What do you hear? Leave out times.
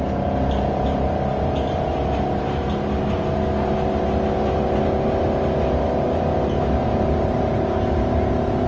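Interior of a Scania K280UB city bus cruising, heard from the rear: the rear-mounted five-cylinder diesel runs with a steady engine note that rises and falls slightly, over a low road rumble.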